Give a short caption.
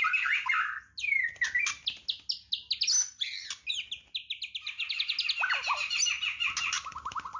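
White-rumped shama (murai batu) singing: long runs of rapid, chattering trills mixed with rising and falling whistled notes.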